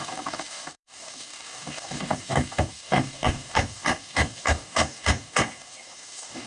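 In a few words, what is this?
wood knocking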